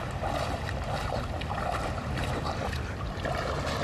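Husky splashing and wading through shallow river water, tugging at a branch, with irregular sloshes over a steady low rumble of wind on the microphone.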